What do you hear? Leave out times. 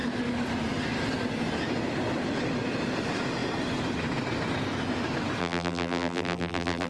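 Double-stack intermodal train's loaded well cars rolling past: a loud, steady rumble of steel wheels on the rails.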